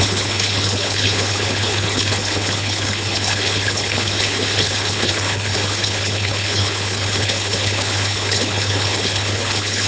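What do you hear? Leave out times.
Water trickling and splashing steadily down a tiered tree-stump garden water feature, pouring from a spout into a bowl and spilling on into the basin below. A steady low hum runs underneath.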